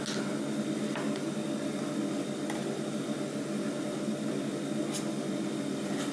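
Steady low hum of room noise, with a few faint clicks and taps as fingers handle the plastic body of a camcorder.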